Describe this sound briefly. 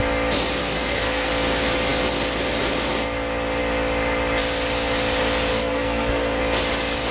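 Air spray gun hissing as it sprays the first coat of paint, the hiss starting and stopping with short trigger pulls over a steady motor hum.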